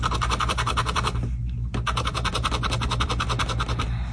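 Rapid back-and-forth scratching of the latex coating off a scratch-off lottery ticket, in two quick runs with a short pause about one and a half seconds in.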